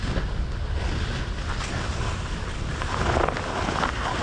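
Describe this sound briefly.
Snowboard sliding fast over snow, with heavy wind buffeting the microphone.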